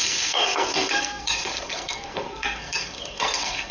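Hot oil tempering sizzling in a steel bowl and dying away over the first second, while a metal spoon scrapes and taps against the pan and bowl in about a dozen sharp clicks.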